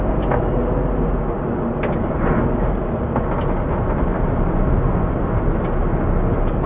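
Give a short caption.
Steady diesel engine and road noise of a DAF CF lorry driving slowly, heard from inside the cab, with a few faint clicks.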